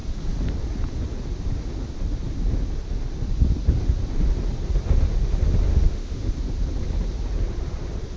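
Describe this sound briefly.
Strong wind buffeting the microphone.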